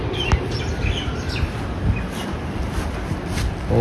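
Outdoor background with a steady low hum and a few faint bird chirps, plus a single sharp click about half a second in.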